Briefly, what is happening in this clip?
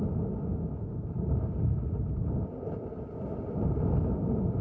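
A fishing boat's motor running with a steady drone, overlaid by irregular low rumbles of wind buffeting the microphone.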